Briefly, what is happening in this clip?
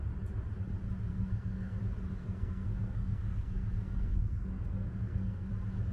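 Steady low rumble and hum of a car ferry's diesel engines, unbroken throughout.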